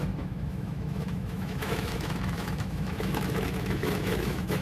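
Rummaging through items: rustling with light knocks and clunks as things are moved and lifted, one louder knock near the end, over a steady low hum.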